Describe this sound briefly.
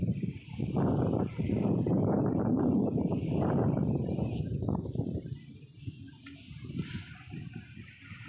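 Small waves washing onto a sandy beach among boulders, with wind on the microphone rising and falling in uneven surges.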